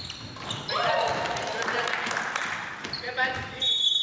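Live sound of an indoor basketball game: a basketball bouncing on a hardwood gym floor and players' voices, echoing in the hall. A loud shout comes about a second in.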